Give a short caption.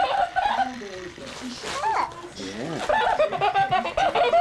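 A young child chattering and laughing in a high voice, on and off, with no clear words.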